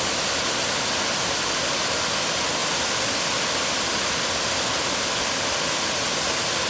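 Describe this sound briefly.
Steady hiss and rush of a small waterfall pouring into a pool, a constant wash of falling water.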